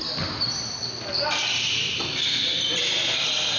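Basketball game sounds in a gymnasium: sneakers squeaking on the hardwood, the ball bouncing and players' voices, echoing in the hall.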